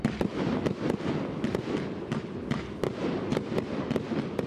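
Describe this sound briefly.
Aerial fireworks display.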